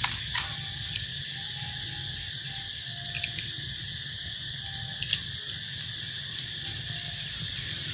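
Forest ambience: a steady, high insect chorus over a low rumble, with a few short, faint tonal notes and occasional small clicks.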